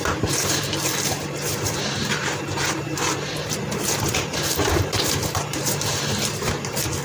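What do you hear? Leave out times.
Hand kneading oiled pizza dough in a steel bowl: faint, irregular wet squelches, slaps and clicks of dough and fingers against the metal.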